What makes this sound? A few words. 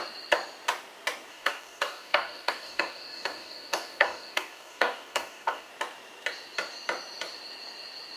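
knife on bamboo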